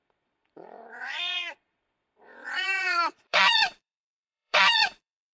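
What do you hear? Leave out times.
A cat meowing over and over, a string of drawn-out meows that rise and fall in pitch.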